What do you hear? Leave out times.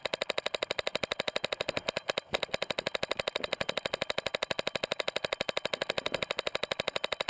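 Paintball markers firing in fast, continuous streams, the shots running together into a steady rattle.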